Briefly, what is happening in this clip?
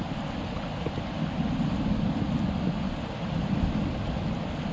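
Stream water flowing.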